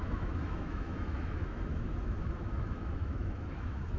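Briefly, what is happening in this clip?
City street ambience: a steady low rumble of road traffic, with scattered short faint beeps and a couple of brief clatters.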